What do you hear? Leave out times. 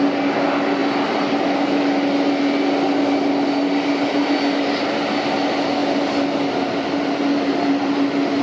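Boeing 777 jet engines at idle thrust while the airliner taxis: a steady drone with a strong, even hum.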